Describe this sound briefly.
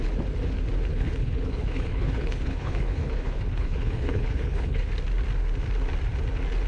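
Gravel bike tyres rolling steadily over a dirt and gravel path, with a strong low rumble of wind on the handlebar camera's microphone.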